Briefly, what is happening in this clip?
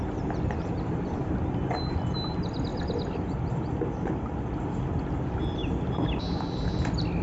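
Hands handling a plastic pull-string vegetable chopper, with plastic knocks and rasps as the lid is fitted and the cord pulled.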